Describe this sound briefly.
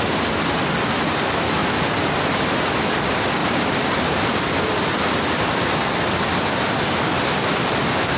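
Steady rush of a small waterfall cascading over rocks into a shallow stream.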